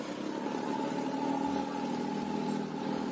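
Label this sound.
boat engine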